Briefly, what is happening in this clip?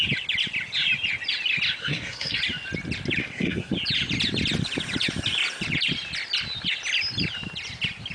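A colony of purple martins calling: many overlapping, rapid chirps and chattering calls at once, with scattered low thumps and rumbles underneath.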